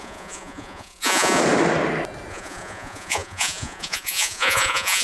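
A single rifle shot about a second in, ringing on for about a second as it dies away, followed by a quick run of sharp clicks and clacks.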